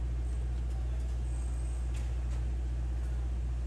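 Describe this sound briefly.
Engine of heavy construction machinery running at a steady speed: a deep, even drone.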